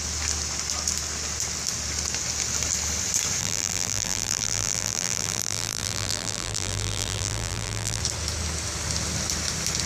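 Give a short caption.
Leftover suman, Filipino sticky rice rolls, frying in oil in a pan: a steady sizzle with scattered sharp pops and crackles.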